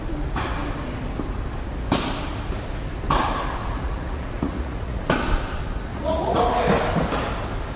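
Tennis ball being struck back and forth with rackets in a rally, a sharp hit every second or two, echoing in a large covered hall. A voice is heard briefly near the end.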